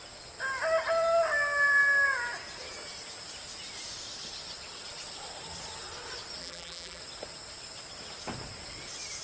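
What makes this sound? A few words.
rooster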